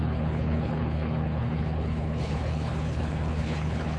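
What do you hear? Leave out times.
Farm tractor's diesel engine running steadily at a constant speed.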